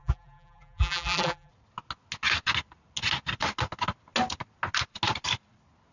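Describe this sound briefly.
Hand seamer clamping and folding over the standing rib of a sheet-metal roof panel: irregular clusters of short metallic clicks and scrapes as the jaws grip and bend the steel.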